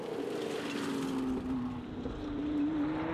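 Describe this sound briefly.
Lotus Exige 410 Sport's supercharged V6 engine revving hard and easing off through the corners, its pitch repeatedly climbing and dropping with throttle and gear changes.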